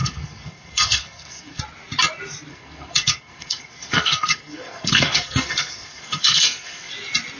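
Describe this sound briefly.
Popcorn kernels popping in a covered pot under a glass lid.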